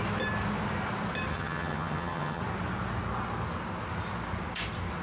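Eggs being cracked over a glass mixing bowl: two light taps with a brief glassy ring about half a second and one and a half seconds in, then one sharp click near the end, the loudest sound, over a steady low hum.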